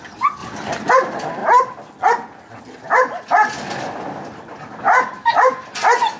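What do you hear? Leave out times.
Small caged dogs barking in short, repeated yaps, about ten of them, several in quick pairs. They are hungry and eager for the kibble being dished out.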